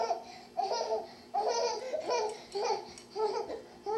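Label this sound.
toddler voice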